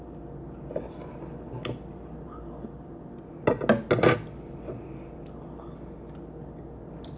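Metal spoon clinking and scraping in a ceramic bowl of cereal and milk, with mouth and chewing sounds; a few faint clicks early, then a louder short cluster of clinks and mouth noise about four seconds in.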